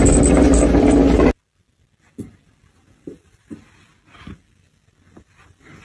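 A plastic ball rolling round a circular ball-track toy, a loud steady rattle that cuts off suddenly about one and a half seconds in, followed by a few faint scattered ticks and taps.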